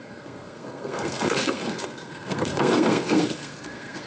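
Cardboard packaging being handled, rustling and scraping in two bursts: one about one and a half seconds in and a longer one around three seconds in.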